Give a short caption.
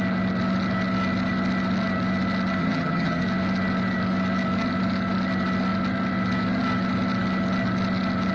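John Deere 4620 tractor's diesel engine and the John Deere 3940 pull-type forage harvester it drives, running steadily under load while chopping hay: an even drone with steady higher whining tones over it.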